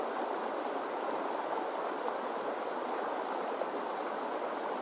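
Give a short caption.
Shallow mountain river flowing fast over rocks and riffles: a steady, even rush of water without distinct splashes.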